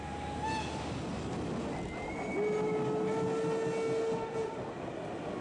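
Historic passenger train hauled by an E94 electric locomotive passing close by, its wheels rolling and clattering over the rails. A train horn sounds, holding one long steady note from about two to four seconds in.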